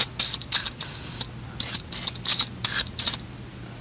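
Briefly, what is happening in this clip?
Scattered sharp clicks and knocks.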